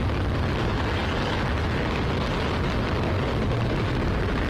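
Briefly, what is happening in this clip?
Passenger train running across a steel truss rail bridge, a loud steady rumble heard from an open carriage window.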